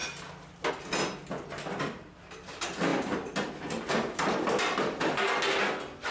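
Steel rear fender and seat pan of an Allis-Chalmers 310 garden tractor knocking, rattling and scraping as it is worked loose by hand. There are a few sharp knocks in the first second or so and a longer stretch of scraping and clatter in the middle.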